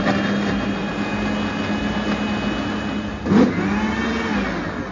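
Panasonic 1000-watt mixer grinder running steadily, blending orange with sugar and water into juice. About three and a half seconds in, the motor cuts out briefly with a knock and spins back up, and it dips again near the end.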